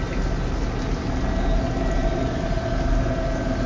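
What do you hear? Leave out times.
A steady mechanical hum, several held tones over a low rumble.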